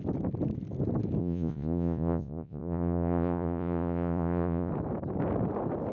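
Wind buffeting the microphone: a loud, gusty noise that grows heavier and steadier from about halfway through.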